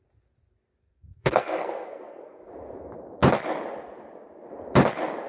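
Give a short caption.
Ruger SP-101 revolver firing .38 Special rounds.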